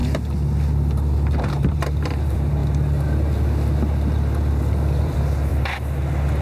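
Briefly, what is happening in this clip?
Ferrari FF's 6.3-litre V12 running at low revs in slow traffic, heard from inside the cabin as a steady low drone, with a few light knocks.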